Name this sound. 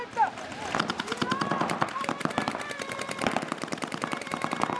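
paintball marker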